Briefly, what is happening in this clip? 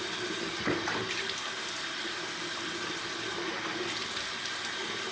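Water running steadily from a bathroom sink tap, with a couple of brief knocks.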